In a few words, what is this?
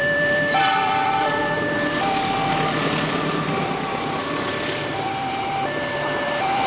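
level crossing alarm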